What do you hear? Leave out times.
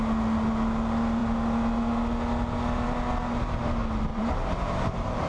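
In-cabin sound of a Spec E30 BMW race car's M20 inline-six under racing load.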